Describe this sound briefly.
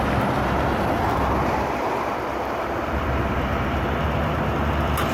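Steady road traffic noise from vehicles passing on a nearby road, rising and falling slightly as they go by.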